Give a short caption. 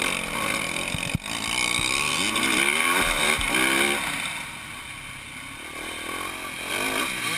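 Motocross bike's engine heard from a helmet-mounted camera, revving hard and dropping back again and again as the rider accelerates, shifts and brakes through the track.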